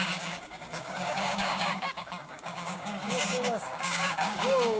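A flock of grey domestic geese honking, many calls overlapping and growing louder over the last couple of seconds. The geese are agitated and going on the attack against a passing cyclist.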